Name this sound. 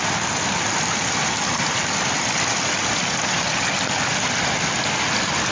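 floodwater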